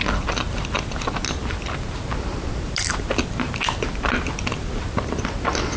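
Close-up mouth sounds of someone chewing soft chocolate mousse cake: wet smacks and clicks at irregular intervals, with a few louder ones about two and a half to four seconds in.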